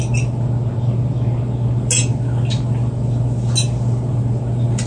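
Eating sounds: pizza being chewed, with a few short sharp mouth clicks and smacks, the loudest about two seconds in. A steady low hum sits under it.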